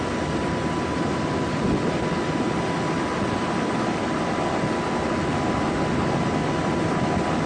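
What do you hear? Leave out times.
Steady helicopter noise heard from inside the cabin by the open door during a rescue hoist, an even rushing sound with a thin constant tone running through it.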